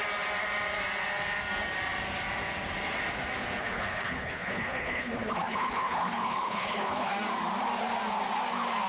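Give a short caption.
Several racing kart engines running at high revs, their notes drifting up and down.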